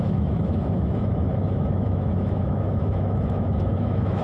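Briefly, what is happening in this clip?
Steady engine and road noise of a car driving along a highway, heard from inside the cabin, an even low rumble with a faint steady whine.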